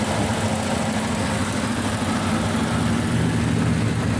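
1969 Triumph TR6's straight-six engine idling steadily.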